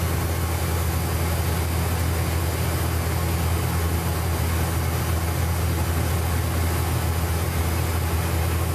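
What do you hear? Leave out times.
TIG welding arc on 304 stainless steel.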